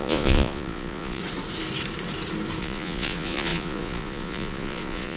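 A sharp thump just under half a second in as the paper label strip is handled at the rewinder, then faint rustling of the label paper over a steady background hum.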